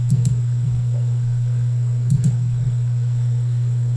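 Computer mouse clicks: a quick double click about a third of a second in and another about two seconds later, over a steady low electrical hum.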